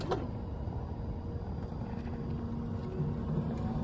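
Simai TE70 48 V electric tow tractor driving off over brick paving: a steady electric drive hum comes in about halfway, over the low rumble of its small tyres on the pavers. A couple of sharp clicks sound just at the start.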